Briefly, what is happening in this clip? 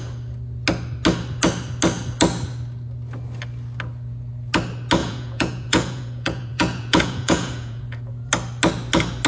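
Small hammer tapping metal on metal on the pin ends of a timing chain connecting link, peening them over to rivet the link on a Mercedes OM642 diesel engine.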